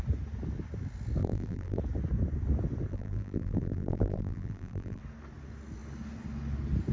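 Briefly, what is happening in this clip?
Wind buffeting the microphone in irregular low gusts.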